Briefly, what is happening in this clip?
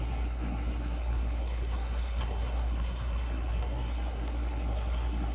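A steady low hum.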